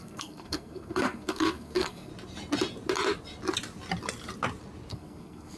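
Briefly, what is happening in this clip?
Close-miked chewing and crunching of crispy lechon (roast pork) skin, with many sharp crackles.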